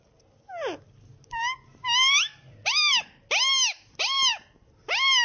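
Indian ringneck parakeet calling: about seven loud, pitched calls, the first a falling glide, the rest short rising or arched calls repeated about every half second. A sharp click comes just before them.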